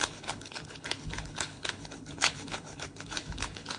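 Wooden pepper mill being twisted to grind black peppercorns, giving an irregular run of dry clicks and crackles, several a second.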